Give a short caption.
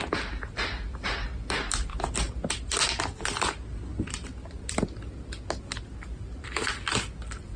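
A clear plastic bag of spare harp strings and small parts crinkling as it is pulled from a mesh pocket and handled.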